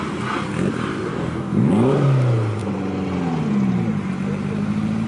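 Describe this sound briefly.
Engines of Japanese sports cars running in a slow queue.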